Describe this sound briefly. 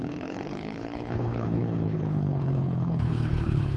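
KTM 690 SMC R's single-cylinder four-stroke engine under hard riding.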